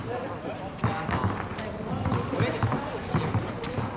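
A basketball bouncing on an asphalt court, a series of low thuds at uneven spacing, with voices talking in the background.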